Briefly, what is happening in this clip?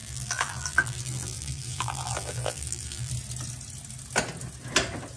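Tap water running into the metal base of a stovetop moka pot, with a series of sharp metallic clinks and knocks as the pot's parts are handled and set down on the counter.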